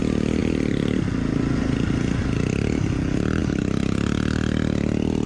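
Bajaj Pulsar NS200's single-cylinder engine running steadily at low speed through a modified silencer while the bike rides over loose gravel, with a few short sharp crackles.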